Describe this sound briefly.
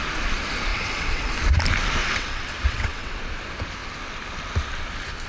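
Whitewater rapids rushing and splashing around a kayak, heard up close from a camera on the paddler, with wind buffeting the microphone.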